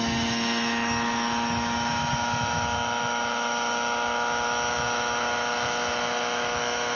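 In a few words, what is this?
RC helicopter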